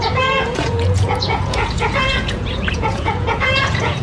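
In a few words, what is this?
chicken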